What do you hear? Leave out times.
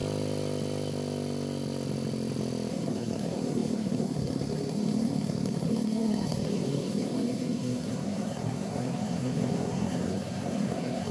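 SYM motorcycle's single-cylinder four-stroke engine catching on the kick-start and running at idle through a newly fitted aftermarket muffler.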